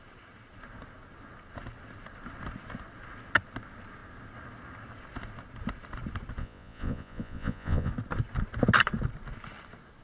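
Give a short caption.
Mountain bike descending a rough, leaf-covered dirt trail: tyres rolling over the ground and the bike rattling over bumps.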